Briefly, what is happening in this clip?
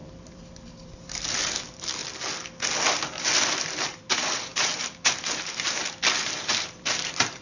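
Roasted nuts dropped by hand into a plastic zip-top bag, clicking in small scattered drops with light plastic rustling.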